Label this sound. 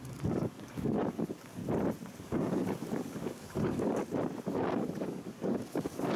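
steam locomotive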